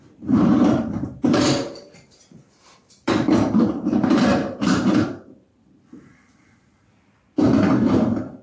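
Stainless steel basket strainer being turned by hand in a stainless steel sink's drain opening, metal rubbing and creaking against the sink in four bursts of a second or two each.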